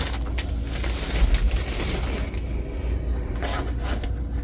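Crinkling and rustling of a diamond painting canvas and its plastic protective film being handled and unfolded, with scattered small clicks.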